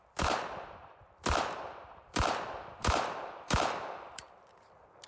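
A stock Ruger LCP .380 pocket pistol fired five times in a slow string, shots roughly a second apart or a little less, each report dying away quickly. A light click follows about half a second after the last shot.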